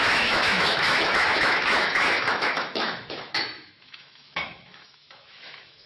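Audience applauding loudly, dying away about two and a half seconds in. A couple of sharp knocks follow.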